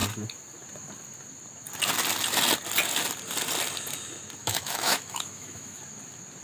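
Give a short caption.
Close-up eating sounds of crisp bites into green mango slices and chewing, with many small wet clicks of the mouth.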